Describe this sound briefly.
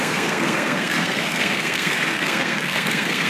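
Tap shoes of a large group of dancers striking a hard floor together, so many fast taps at once that they blur into a steady, dense clatter.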